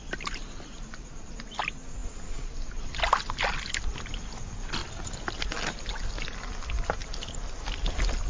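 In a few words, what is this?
water splashing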